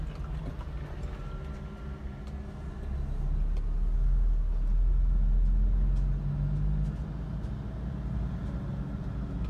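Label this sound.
engine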